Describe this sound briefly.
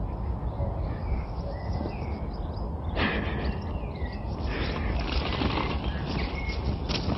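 Hollow plastic ball-pit balls clicking and shifting as a dog rolls among them.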